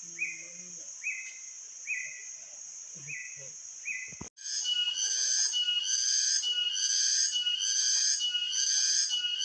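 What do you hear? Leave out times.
A steady high-pitched buzz with six short chirps over it.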